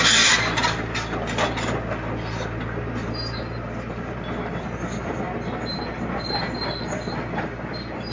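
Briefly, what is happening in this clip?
Liebherr 936 crawler excavator travelling on its steel tracks: the diesel engine runs steadily under the clanking and squealing of the track links.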